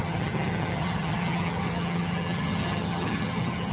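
Kubota DC70 combine harvester's diesel engine running steadily under load as it cuts standing rice, a loud constant low hum with the churn of the cutting and threshing machinery over it.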